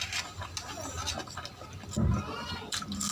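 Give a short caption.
Close-up eating sounds.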